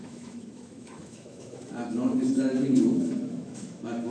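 A man's voice speaking through a microphone and PA in a hall, drawn out, with a pause of about a second and a half before he resumes.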